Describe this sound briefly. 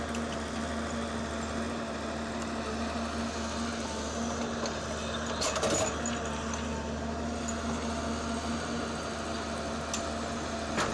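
Ekolog forestry forwarder's diesel engine running steadily under hydraulic crane work, with logs knocking and clattering as the grapple drops them into the load bunk.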